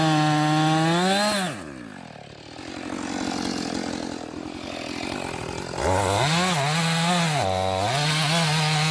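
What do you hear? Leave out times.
Husqvarna 450 II two-stroke chainsaw cutting through a log at full throttle, its pitch wavering under the load of the cut.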